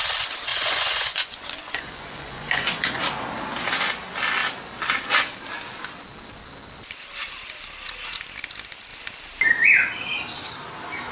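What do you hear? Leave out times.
Rotary tool with a steel wire bit whining as it cleans the steel output flanges of a BMW E30 limited-slip differential, its pitch wavering under load.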